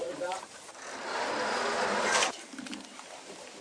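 Young Andean condors in their aviary: a brief low pitched call, then a breathy hiss of about a second and a half that cuts off suddenly.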